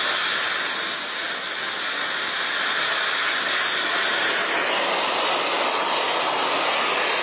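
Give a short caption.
Donmet 132A micro gas-welding torch flame hissing steadily as it heats and welds a steel pipe, with small crackles and pops throughout.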